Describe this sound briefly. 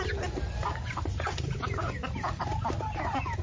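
A flock of chickens clucking while they feed, with many quick taps of beaks pecking pellets from a plastic feeder tray.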